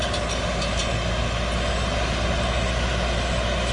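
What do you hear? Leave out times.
Old-model Hoa Mai diesel truck heavily loaded with acacia logs, its engine labouring up a steep dirt grade with a steady low drone that grows gradually louder as it approaches.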